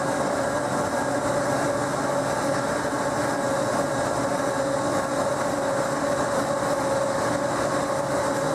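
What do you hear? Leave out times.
Ultra T-1500L trommel screen running steadily while screening compost: engine, turning drum and conveyor together, with a steady whine riding over the machine noise.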